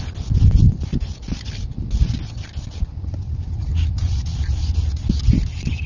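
Aerosol spray can of Dupli-Color acrylic enamel clear coat hissing in several bursts, the longest in the second half, as a light first coat goes onto a painted part. A low bump about half a second in.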